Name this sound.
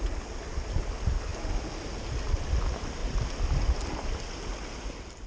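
trekking poles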